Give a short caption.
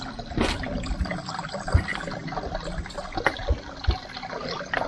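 Footsteps crunching and scuffing over loose rocks, gravel and dry leaves, with irregular knocks of stones underfoot.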